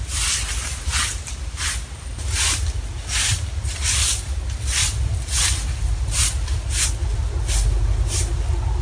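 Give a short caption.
Dry grass thatch and leaf litter rustling in many short, irregular swishes as a person handles the thatch and moves over the ground, over a low steady rumble.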